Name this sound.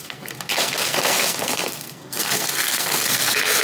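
pouring fruit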